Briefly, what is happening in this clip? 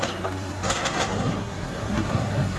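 Komatsu PC200 hydraulic excavator's diesel engine running steadily under load, with repeated scraping, knocking and clattering as the bucket tears up and moves broken chunks of old asphalt.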